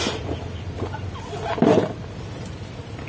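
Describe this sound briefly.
Yardlong beans being handled and gathered into a bundle by hand: scattered light rustles and small clicks as the pods are shifted and straightened.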